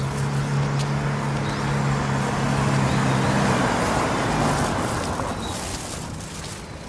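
Outdoor residential street ambience: a steady low hum that stops about three and a half seconds in, a wash of noise that swells and fades, and faint bird chirps.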